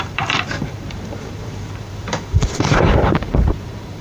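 Handling noise: a couple of light clicks about half a second in, then a busier run of clicks and rustling over the second half.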